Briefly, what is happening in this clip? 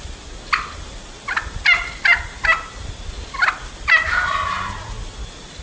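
Wild turkey hen cutting.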